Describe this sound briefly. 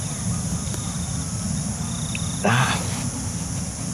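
Insects trilling steadily and faintly in the grass.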